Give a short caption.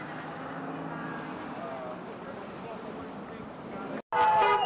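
Street traffic noise.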